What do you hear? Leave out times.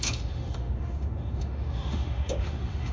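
Oil dipstick being drawn out of its tube in a Honda S2000's engine bay.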